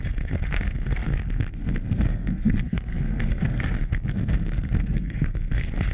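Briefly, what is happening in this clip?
Skis running and scraping over packed snow at speed, heard through a GoPro strapped to the ski boot: heavy low wind rumble on the microphone with many sharp knocks and rattles as the boot-mounted camera jolts.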